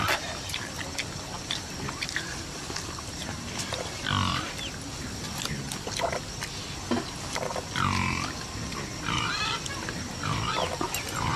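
Close-up eating sounds: chewing and lip-smacking on a mouthful of rice and curry, with small clicks of fingers on steel plates.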